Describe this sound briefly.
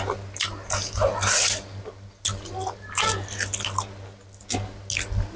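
Close-miked chewing of a mouthful of boiled cassava leaves eaten by hand, with wet smacks and crunches.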